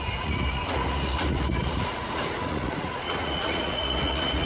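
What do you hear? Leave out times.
R143 subway train pulling away along an elevated steel track, with a steady low rumble and wheels clacking over rail joints.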